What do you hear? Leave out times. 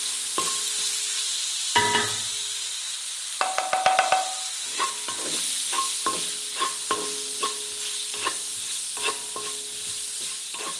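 Mushrooms and capsicum sizzling in oil in a pan while being stirred, with a steady hiss and frequent small clicks and scrapes of the spatula against the pan.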